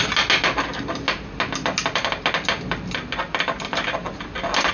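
Many small irregular clicks and crackles of plastic as pliers grip and wriggle a partly cut plastic wagon bolster to work it free.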